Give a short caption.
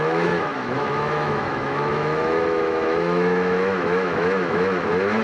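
Snowmobile engine revving under load as the sled is throttled up a loading ramp onto a sled deck, the revs rising and falling over and over as the rider works the throttle.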